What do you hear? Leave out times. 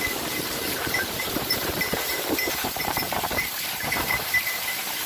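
Horse-drawn cart moving through shallow surf: the horse's hooves clopping and splashing and the cart knocking and rattling over a steady wash of noise, with a light high tinkle repeating along with it.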